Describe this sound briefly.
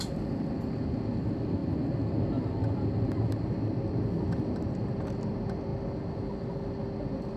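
Cabin noise inside a jet airliner taxiing to takeoff.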